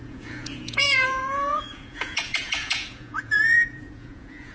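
Caged rose-ringed parakeet calling: a drawn-out, falling call about a second in, a quick run of about six sharp chirps around two seconds in, then a short call near the middle that ends on a held note.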